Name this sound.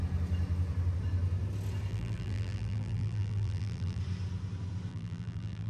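train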